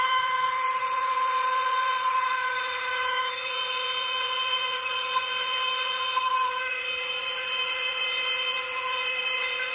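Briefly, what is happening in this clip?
A small high-speed power tool running with a steady high-pitched whine.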